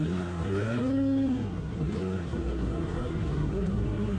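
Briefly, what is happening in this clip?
Polaris Switchback Assault snowmobile's two-stroke engine running under way on a snowy trail.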